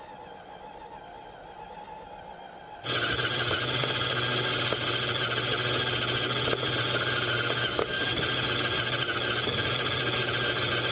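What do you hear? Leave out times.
Scale RC off-road truck's motor and gearbox running with a steady, even whine, heard up close from inside the model's cab.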